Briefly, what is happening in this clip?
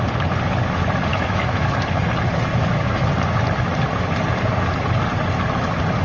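Pot of pork mechado in tomato sauce boiling on an electric stovetop: a steady bubbling and low rumble.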